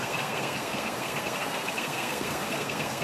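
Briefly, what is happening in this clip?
Night insects chirping in a fast, pulsing trill over a steady hiss.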